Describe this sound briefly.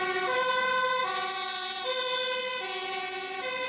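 DAF LF fire engine's diesel engine pulling away.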